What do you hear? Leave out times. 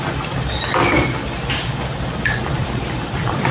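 Broth bubbling faintly in a wok after rice vermicelli has been added, with a few light clicks and drips.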